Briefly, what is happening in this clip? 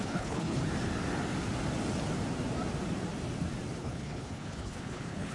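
Heavy ocean surf.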